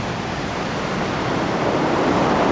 Waves, Rolling stones
Zoom H2n MS+XY